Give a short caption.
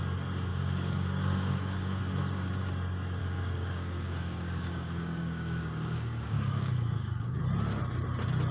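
Car engine and road noise heard from inside the cabin while driving at low speed, a steady low hum whose pitch shifts up and down with the engine speed.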